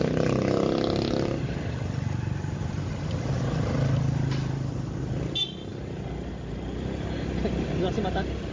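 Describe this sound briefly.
Motor scooter's engine running at low road speed, with road and wind noise from the ride.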